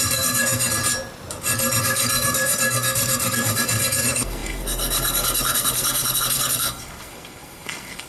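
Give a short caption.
Needle file rasping across the spine of a 5160 spring-steel knife blade in quick, even back-and-forth strokes.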